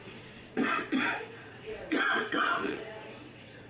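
A man coughing: four loud coughs in two quick pairs, the second pair about a second after the first.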